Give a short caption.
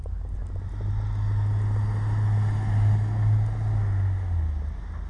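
A motor vehicle driving past close by.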